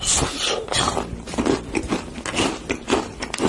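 A caramel apple coated in M&M candies being bitten and chewed, crunching about twice a second.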